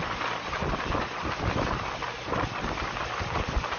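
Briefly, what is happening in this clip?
Watermelons and cardboard boxes being handled during packing: irregular knocks, thuds and cardboard rustling over a steady hiss.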